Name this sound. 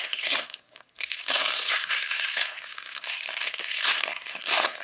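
foil wrapper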